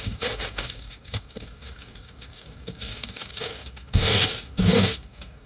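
Small metal jewelry pieces clinking and clicking against each other as they are handled, with two louder rustles about four and four and a half seconds in.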